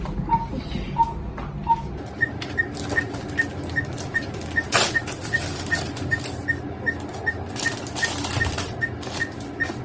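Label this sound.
patient monitor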